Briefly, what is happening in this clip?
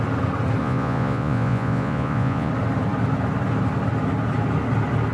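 A garlic bulb-breaking machine running steadily, giving a continuous mechanical hum as it separates bulbs into cloves.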